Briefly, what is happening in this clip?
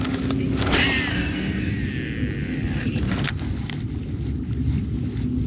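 Baitcasting reel being cranked to retrieve a lure: a fast fine ticking from the reel over a low steady rumble.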